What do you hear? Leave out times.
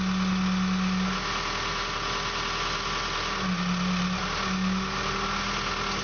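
Case skip loader's diesel engine running steadily.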